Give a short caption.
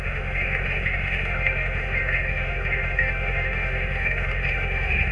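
Supercharged C7 Corvette's 6.2-litre V8 exhaust droning steadily at an even cruising speed, with no revving, heard right beside the quad exhaust tips. A steady hiss lies over it, with a few brief low thumps.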